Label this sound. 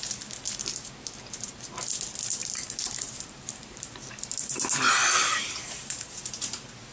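wrapper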